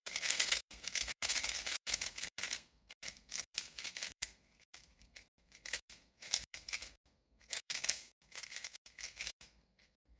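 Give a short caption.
X-Man Tornado 3x3 speed cube being turned fast in its first turns out of the box.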